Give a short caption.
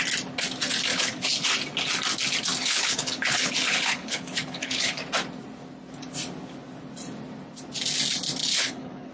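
Dry spaghetti being snapped in half by hand.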